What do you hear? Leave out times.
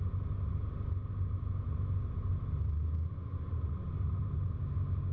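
Socata Rallye 235C's six-cylinder boxer engine and propeller droning steadily, heard from inside the cabin during the descent to land.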